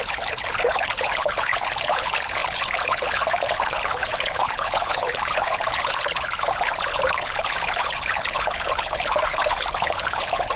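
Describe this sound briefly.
Small stream running and splashing over rocks and ice-covered stones: a steady, even rush of water, mostly in the mid and high range with little deep rumble.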